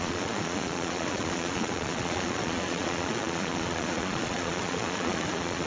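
Fast-flowing river rushing over rocks in rapids, a steady, even rush of water.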